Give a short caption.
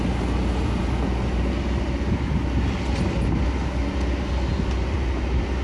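Kobelco SK200 hydraulic excavator's diesel engine running steadily under load as it digs and lifts a bucket of mud.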